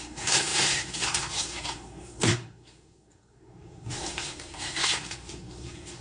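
Paper label being peeled and rubbed off a cardboard tube of Pillsbury refrigerated biscuit dough, a scratchy rustling. About two and a half seconds in comes one loud, sharp pop, and the rustling picks up again near the four-second mark.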